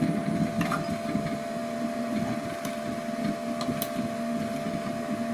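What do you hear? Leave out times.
Bambu Lab A1 Mini 3D printer printing: its motors buzz and whir at a constantly shifting pitch as the print head and bed move, over a steady whine, with a few faint ticks.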